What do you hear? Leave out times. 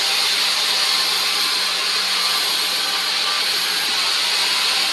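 Large vertical sawmill band saw running and cutting dry timber as logs are pushed through the blade: a loud, steady hiss of sawing over a constant hum.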